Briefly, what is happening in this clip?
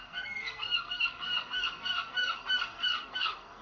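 A flock of birds calling with many short repeated calls.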